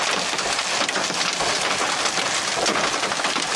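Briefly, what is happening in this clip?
Heavy rain and hail falling. A dense steady hiss of rain is shot through with many sharp cracks and knocks as hailstones, some of them large, strike hard surfaces.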